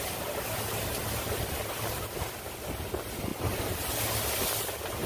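Wind buffeting the microphone over a steady low rumble and rushing water as a fishing boat runs at speed on its twin outboard motors.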